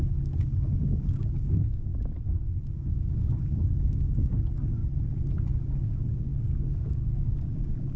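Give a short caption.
Steady wind buffeting the microphone and water against the hull of a bass boat on choppy water, a continuous low rumble with a faint steady hum underneath.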